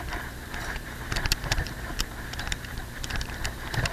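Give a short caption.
Cyclocross bike riding over bumpy grass and leaves: irregular clicks and rattles from the bike over a low, steady rumble of the tyres on the ground.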